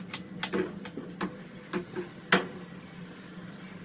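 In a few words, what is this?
taps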